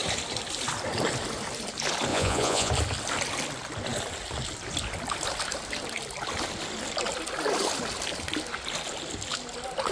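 Paddling a kayak on a shallow river: water trickling and splashing off the paddle blades, with a couple of dull knocks about two to three seconds in.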